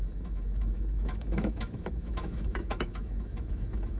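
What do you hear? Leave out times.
Vehicle cabin noise while driving slowly over a bumpy dirt farm track: a steady low engine and tyre rumble.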